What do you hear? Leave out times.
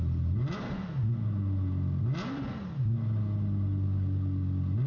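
Lexus LFA's 4.8-litre V10 idling at the exhaust with five sharp throttle blips, each a quick rise and fall in pitch before settling back to idle.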